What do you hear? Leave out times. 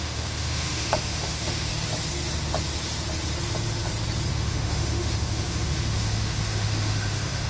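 A wooden spoon stirs a thick tomato and spice mixture in a nonstick wok, with light scattered taps of the spoon against the pan.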